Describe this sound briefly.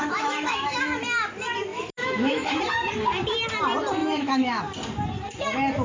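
A group of young children talking and calling out at once, their high voices overlapping in busy chatter.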